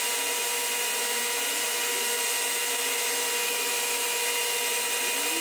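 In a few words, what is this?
metal lathe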